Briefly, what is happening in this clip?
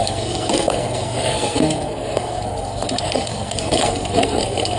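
A mountain bike clattering over loose rock at walking pace, with irregular knocks and rattles from rocks and bike parts.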